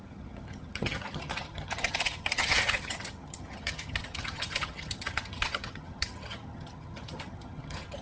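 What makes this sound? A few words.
plastic wrapper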